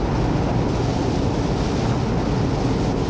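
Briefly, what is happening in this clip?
Steady in-cab noise of a semi-truck cruising at highway speed: engine drone mixed with tyre noise on wet pavement.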